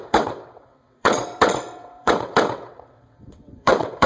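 9mm pistol shots fired in quick pairs, eight shots in four double-taps. After the second pair a steel target rings on for about a second.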